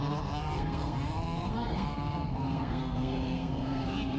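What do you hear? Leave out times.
Several 1/5-scale RC off-road trucks' small two-stroke petrol engines racing together, each revving up and down, so that many rising and falling buzzing pitches overlap.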